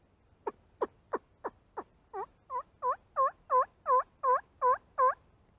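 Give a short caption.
Turkey calling: five short, sharp notes dropping in pitch.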